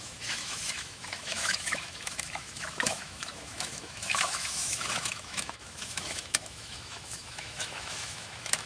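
Bamboo sticks of a pit snake trap rustling and clattering as hands push in among them and pull a snake out, in irregular bursts with a few sharp clicks near the end.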